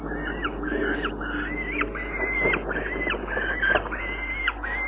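A juvenile falcon calling over and over, about two faint calls a second, each a short note that rises sharply and then holds level.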